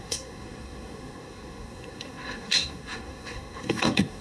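A few short, sharp clicks and taps from a rotary cutter and cut wool fabric being handled on a cutting mat. There is a single faint click early on, a louder one near the middle, and a quick cluster of three or four near the end.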